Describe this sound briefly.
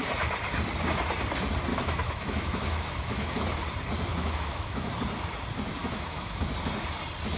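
EH500 electric locomotive hauling a freight train through a station at speed.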